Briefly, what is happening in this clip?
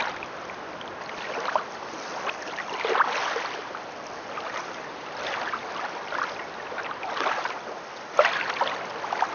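Small lake waves lapping.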